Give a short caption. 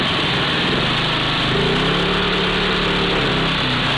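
12.5 hp Briggs & Stratton single-cylinder engine on a riding lawnmower, running on choke through a John Deere 111 muffler.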